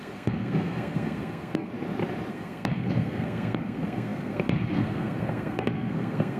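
Aerial firework shells bursting in a salute: about seven sharp bangs roughly a second apart, the last two close together, over a continuous rumble.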